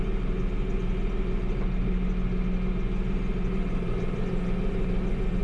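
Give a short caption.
Tractor engine running steadily, heard from inside the cab.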